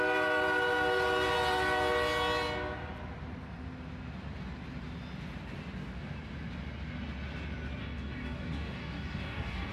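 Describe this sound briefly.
Locomotive air horn sounding a long blast, a short blast.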